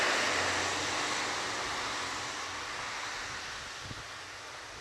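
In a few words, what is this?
train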